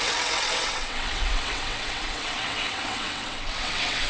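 Cordless ratchet motor whirring steadily as it spins out a bumper-support bolt, with a louder stretch about a second in.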